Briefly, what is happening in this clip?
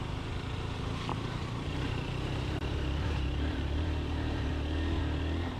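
Motorcycle engine running as the bike rides along.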